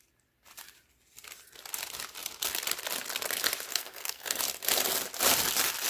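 Clear plastic bag crinkling as it is handled, with a few small clicks at first, then continuous rustling from about a second in.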